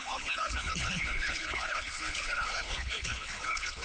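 Several people talking and calling out over each other at moderate volume, with a low rumble underneath.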